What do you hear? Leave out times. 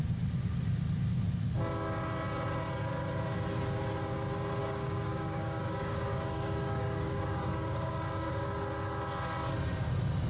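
Diesel freight locomotive sounding its multi-note air horn for a grade crossing as it approaches.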